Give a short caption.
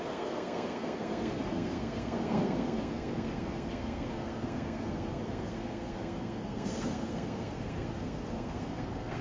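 R46 subway train running through the station at speed without stopping: a loud rumble with repeated wheel clicks.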